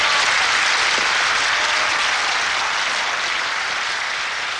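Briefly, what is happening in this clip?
Audience applause, a dense steady clapping that gradually fades away.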